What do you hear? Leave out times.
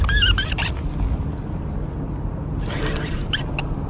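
Steady low rumble of wind on the microphone on an open boat deck at sea.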